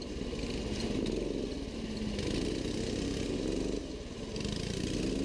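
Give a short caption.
Small single-cylinder go-kart engine running hard, its pitch climbing and dropping again and again as the throttle is opened and closed.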